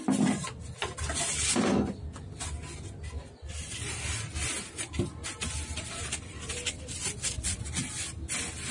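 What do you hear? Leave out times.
Utility knife drawn along a steel ruler through a sheet of styrofoam.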